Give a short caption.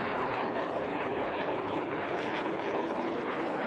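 F-35B's single F135 afterburning turbofan jet engine in flight at display power, a steady loud rushing jet noise.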